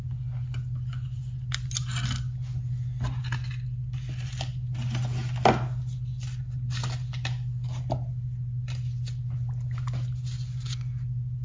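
KME knife sharpener being handled: irregular clicks, knocks and scrapes of its metal clamp and parts as the knife clamp is adjusted and turned over. The loudest is a single sharp knock about five and a half seconds in. A steady low hum runs underneath.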